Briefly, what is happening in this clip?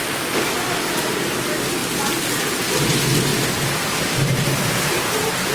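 Heavy thunderstorm downpour, rain pouring steadily.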